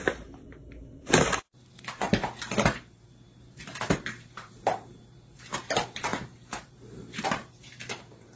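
A paper grocery bag crinkling as a cat pushes its head into it, then, about one and a half seconds in, a cat's claws scratching a carpet in a run of short, uneven strokes.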